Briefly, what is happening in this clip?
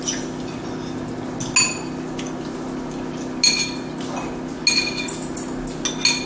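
Metal spoon and fork clinking and scraping against bowls as two people eat.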